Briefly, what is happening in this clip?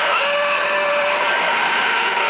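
A radio-control boat's motor, heard close up from aboard the boat.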